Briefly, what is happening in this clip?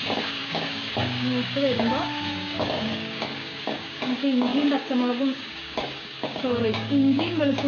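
Metal ladle stirring curry leaves and chillies frying in hot oil in an aluminium kadai: steady sizzling with repeated scrapes and clicks of the ladle against the pan.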